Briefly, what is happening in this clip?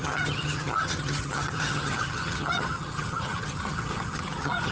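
Geese honking.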